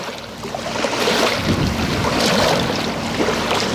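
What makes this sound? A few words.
waves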